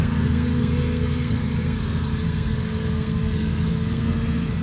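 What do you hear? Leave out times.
Diesel engines of a Volvo crawler excavator and a ten-wheel dump truck running steadily while the excavator loads the truck.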